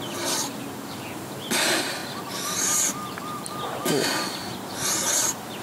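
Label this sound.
mace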